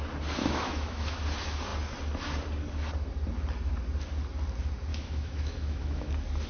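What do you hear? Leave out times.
Rustling and bumping of a large backpack and clothing as the pack is hoisted onto the back and adjusted, in several short bursts, over a steady low rumble.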